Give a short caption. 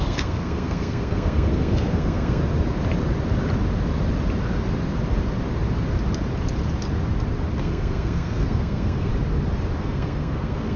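Wind buffeting the microphone of a GoPro Hero 9 action camera, a steady low rumble.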